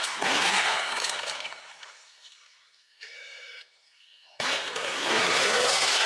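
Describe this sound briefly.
Enduro motorcycle engine revving up and down as the bike is ridden, its pitch rising and falling.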